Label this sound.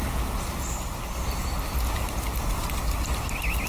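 ducks and swans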